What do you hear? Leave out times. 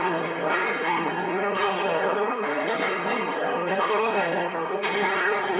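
Church bells swung 'a slancio' (the Italian swinging style), a ring tuned to a diatonic scale on E-flat, pealing together in a steady stream of overlapping strokes with the tones ringing on between them.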